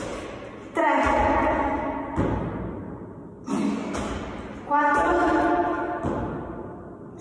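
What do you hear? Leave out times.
A woman doing burpees.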